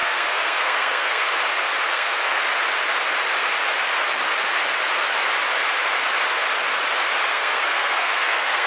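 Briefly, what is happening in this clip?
Sandan Falls, a stepped waterfall, rushing steadily: white water pouring down a rocky channel in an even, unbroken hiss.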